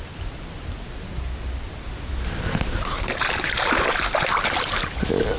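A steady high insect trill over the night air, then from about two seconds in, close rustling and clicking of handling near the microphone, with a sharp knock near the end.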